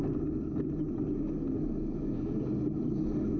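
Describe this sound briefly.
Ultra4 race car's engine running hard and steady, heard from an onboard camera, with scattered knocks and rattles as the car crosses rough trail.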